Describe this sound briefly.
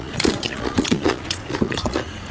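Two people eating: chewing and biting with crunching, and sharp clicks of steel spoons against steel plates and bowls.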